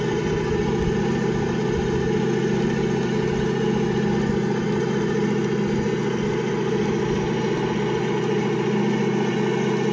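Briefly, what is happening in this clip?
Large radio-controlled model Sherman Firefly tank running and manoeuvring, with a steady engine-like idle sound.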